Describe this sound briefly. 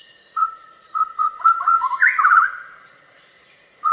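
Birds chirping and whistling in short repeated notes and quick downward-sliding calls.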